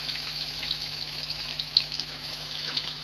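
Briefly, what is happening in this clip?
Egg-and-breadcrumb-coated bread samosas deep-frying in hot oil.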